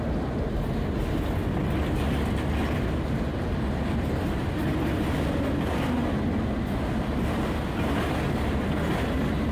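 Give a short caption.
Freight train of autorack cars rolling past close by: a steady rumble with wheels clacking over rail joints.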